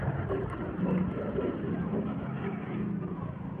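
Steady rumble of motor traffic running along the street.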